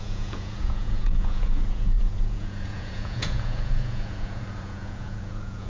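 Low steady hum with rumbling surges in the first couple of seconds, and a single sharp click about three and a half seconds in.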